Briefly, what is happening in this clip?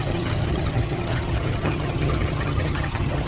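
UTB U445 tractor's diesel engine running steadily as the tractor is driven, heard from inside its cab as a loud low hum. A few sharp clicks cut through it now and then.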